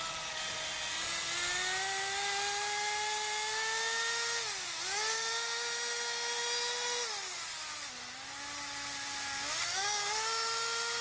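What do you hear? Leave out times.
Small .11 nitro glow engine of a Kyosho Nitro Blizzard radio-controlled tracked vehicle running on the move, its whine rising and falling with the throttle. Several times it dips sharply and climbs back.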